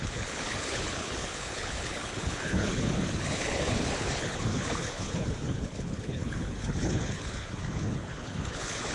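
Small ocean waves washing and lapping over a sandy shoreline in shallow water, with wind buffeting the microphone.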